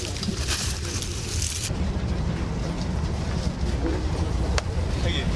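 Cornflakes poured from a plastic packet into a paper bowl, a dry rustling hiss for about the first two seconds. Under it, and alone after it, the steady low rumble of the high-speed train running, a carriage that keeps shaking, with a single click near the end.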